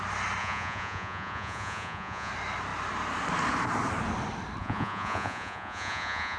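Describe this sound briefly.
Passing road traffic.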